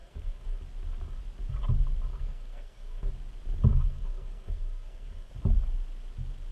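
Underwater sound picked up by a camera mounted on a speargun: a steady low rumble of water moving past the housing, with a dull knock about every two seconds as the gun is moved up to the target.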